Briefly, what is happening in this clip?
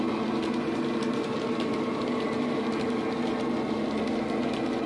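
Class 66 diesel engine sound from a model locomotive's ESU LokSound 5 decoder, running on a Legomanbiffo sound file through an EM2 speaker. It holds a steady, even note with several constant tones. Faint light clicks from the model wagons' wheels on the track sit under it.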